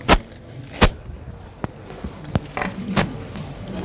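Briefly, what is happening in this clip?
A handful of sharp clicks and knocks from things being handled at a table.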